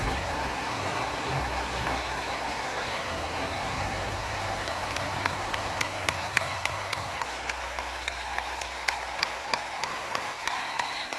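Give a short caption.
Concert audience applauding in a large hall.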